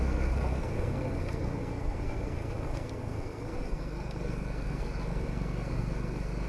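Motorcycle engine running steadily while riding, its note shifting slightly about a second in.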